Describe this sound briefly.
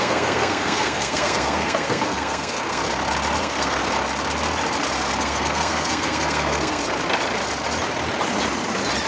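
REO 6x6 army truck driving slowly over rough, rocky ground, heard close up from beneath the chassis: a steady, noisy rumble of engine and running gear.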